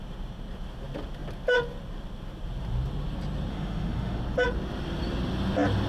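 Three short car-horn toots, about one and a half, four and a half and five and a half seconds in, the first the loudest, over the low hum of vehicle engines in traffic that grows louder from about two and a half seconds in as traffic moves off.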